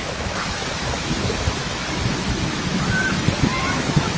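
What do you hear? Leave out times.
Steady rushing and splashing of fountain jets falling into a pool.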